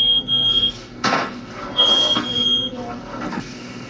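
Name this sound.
timer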